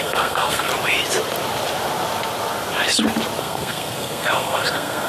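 Hushed whispering in short, scattered phrases, with one brief louder sound a little past halfway through.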